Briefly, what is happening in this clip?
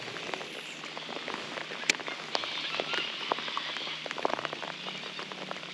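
Pouring rain falling on a river's surface: a steady hiss of rain with many sharp single-drop taps scattered through it.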